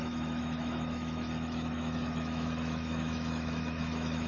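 Fire engine's diesel engine running steadily at idle, a constant low hum with no revving.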